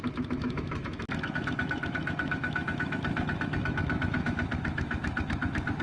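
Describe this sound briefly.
Two-wheel walking tractor's single-cylinder diesel engine running with a fast, even chugging beat as it drives the trailer through a muddy rut.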